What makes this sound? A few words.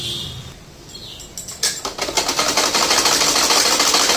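sewing machine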